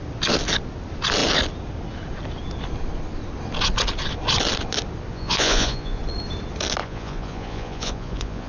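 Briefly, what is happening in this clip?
Ferrocerium rod scraped hard with a knife's spine, about ten short rasping strikes in irregular bursts, throwing sparks to light a pile of wood shavings.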